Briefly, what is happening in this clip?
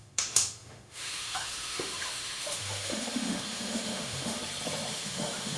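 A couple of sharp knocks.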